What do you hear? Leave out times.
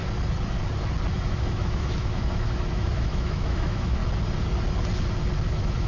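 A loud, steady low rumble with a constant hum tone over it, unchanging throughout.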